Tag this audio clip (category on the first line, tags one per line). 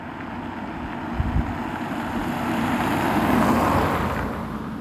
Sound effects > Vehicles
asphalt-road
car
moderate-speed